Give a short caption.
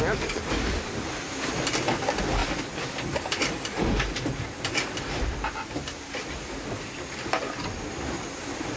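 Steady rushing and rumbling noise inside a small racing sailboat's cabin.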